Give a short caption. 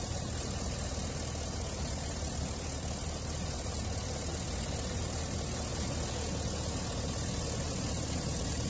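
Pickup truck engine idling steadily at normal idle, heard from over the open engine bay.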